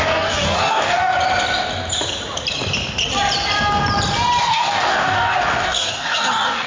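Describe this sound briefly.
Basketball game sounds: a ball bouncing on the hardwood court with short sharp knocks, under players and benches shouting and cheering.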